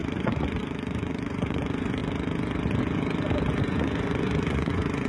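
Small petrol engine bolted to a pedal bicycle, running steadily as the bicycle rolls along the road.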